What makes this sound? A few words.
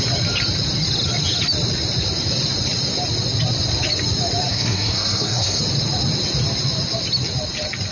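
insects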